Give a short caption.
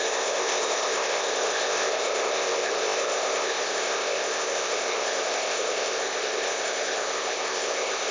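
Steady white noise for soothing a crying baby: an even, unbroken hiss with a thin steady hum running through it.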